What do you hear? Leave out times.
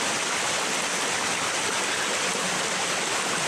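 Steady rushing of a small stream flowing over rocks.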